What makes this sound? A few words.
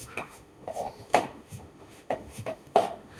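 spatula stirring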